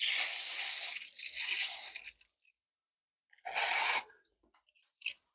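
Water hissing from a garden hose spray nozzle in short bursts as a handful of stones is rinsed, two longer bursts followed by a shorter one about three and a half seconds in.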